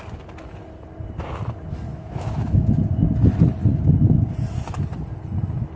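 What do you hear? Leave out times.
Footsteps crunching through snow, a dozen or so irregular crunches, over low rumbling swells on the microphone and a faint steady hum.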